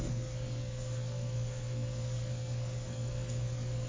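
Steady electrical hum with a fainter steady higher tone beneath it, and a thump right at the start. A few faint clicks come in the second half.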